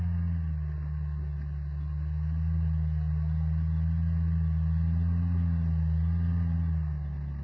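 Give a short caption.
Lifted Toyota pickup's engine pulling up a steep, rutted rock and dirt climb at low revs. It holds a steady note that rises and falls slightly with the throttle.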